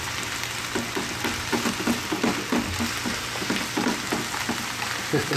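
Spinach sizzling in hot olive oil in a ceramic-coated skillet, with a utensil scraping through the leaves against the pan about three times a second as it is stirred.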